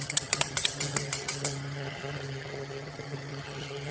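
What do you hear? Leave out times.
A home-built high-voltage circuit running: microwave oven transformers give a steady mains hum.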